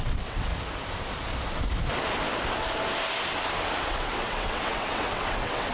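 Wind buffeting the microphone over rushing, foaming sea water along the hulls of a sailing catamaran in strong wind. About two seconds in, the low gusty rumble drops away and a steadier, brighter hiss of wind and water takes over.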